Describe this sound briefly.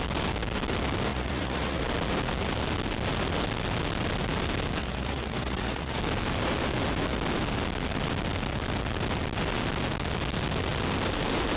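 Steel floorless roller coaster on the ride: a loud, steady rush of wind over the microphone mixed with the rumble of the train's wheels on the track.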